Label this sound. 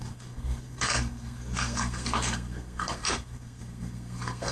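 wiring harness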